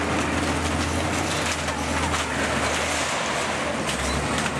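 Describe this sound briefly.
FL956H wheel loader's diesel engine running while its bucket crushes a wooden and sheet-metal stall, with repeated crashing and wood splintering.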